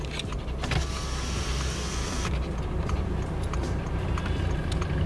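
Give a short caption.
Road and engine noise inside a moving car's cabin: a steady low rumble with scattered light clicks.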